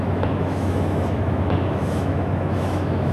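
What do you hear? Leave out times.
Chalk drawing on a blackboard: short scratchy strokes and a few sharp taps as the chalk meets the board, over a steady low hum.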